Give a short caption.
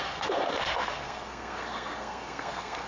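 A hooked bass thrashing at the water's surface.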